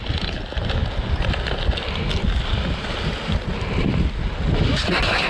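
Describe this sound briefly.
Wind buffeting the microphone.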